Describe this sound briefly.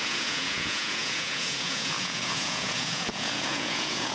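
Off-road dirt bike engines running steadily at race pace.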